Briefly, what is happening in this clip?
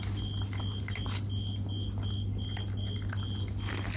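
A puppy being held and handled.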